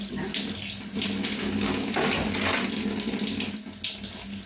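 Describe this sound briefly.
Kitchen tap running into a stainless steel sink, the water splashing unevenly as corn cobs are rinsed under the stream.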